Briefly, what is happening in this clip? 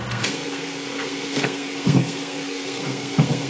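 A 4x8 sheet of plywood being handled and laid down on 2x4s on a concrete floor: a series of wooden knocks and thuds.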